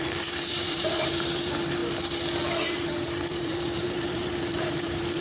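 Thick mung dal with Malabar spinach stalks bubbling and sizzling in a hot kadai as a spatula stirs it. The sizzle jumps up sharply about half a second in, then slowly dies down. A steady low hum runs underneath.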